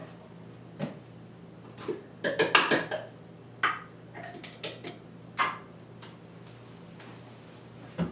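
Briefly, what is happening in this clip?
Small food processor mincing peeled ginger root.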